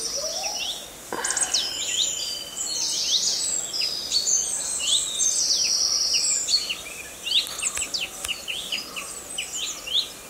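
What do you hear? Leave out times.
Wild birds calling: many short high chirps, quick falling sweeps and whistled notes from several birds overlapping, over a faint background hiss.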